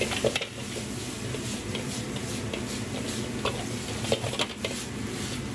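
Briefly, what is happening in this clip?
Steady rushing noise of a commercial wok station: the high-pressure gas wok burner running and food sizzling in the wok.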